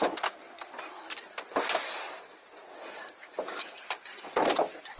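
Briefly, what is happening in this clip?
Irregular sharp knocks and clunks inside a car.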